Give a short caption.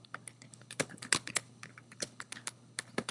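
Typing on a computer keyboard: quick runs of keystrokes broken by short pauses, over a faint steady low hum.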